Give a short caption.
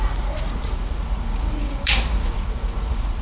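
Scattered sharp clicks and taps at irregular intervals over a steady low hum.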